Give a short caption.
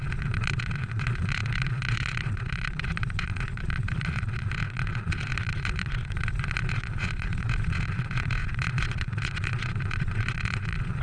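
Steady wind rush and road noise picked up by a bike-mounted camera riding at racing speed: a loud, unbroken, muffled low drone.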